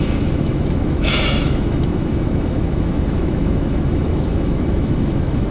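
Steady low rumble inside a car's cabin, with a short breathy exhale about a second in.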